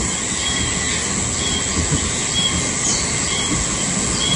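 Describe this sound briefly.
Insects chirping outdoors.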